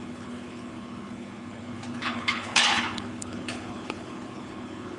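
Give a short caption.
Vintage Otis traction elevator running.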